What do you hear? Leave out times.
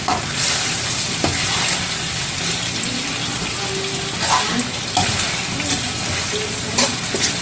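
Pork belly frying in its own rendered fat in a wide metal wok, the adobo sauce cooked down: a steady sizzle while a metal spatula stirs and scrapes the pan.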